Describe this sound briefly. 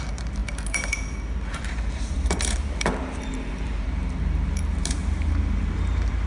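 Coins clinking against each other and the glass bowl as a sun conure picks through them with its beak: irregular sharp clinks, a few louder ones standing out.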